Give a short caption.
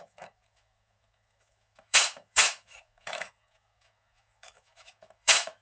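Sharp knocks or snaps in two close pairs.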